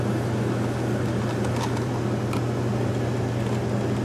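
Steady low hum of room noise, with a few faint clicks and taps as hands handle the camcorder's plastic body and parts.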